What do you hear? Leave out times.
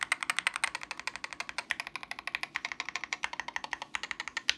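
Womier M68 HE 65% mechanical keyboard with Outemu magnetic switches, PBT keycaps and a plastic case, typed on continuously.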